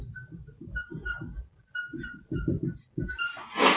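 Dry-erase marker writing on a whiteboard: a run of short, faint strokes with brief squeaks. A short breathy hiss follows near the end.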